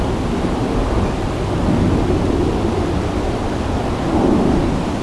Kampenhout, Belgique - Un chemin campagnard aligné sur un aéroport
Balayée par le vent, la Schoonstraat (Kampenhout) s'accorde parfois sur le son d'un avion
Matériels utilisés : Zoom H6 + Micro Omni
Temps : Clair, ensoleillé
Kampenhout, Belgium, 29 September 2015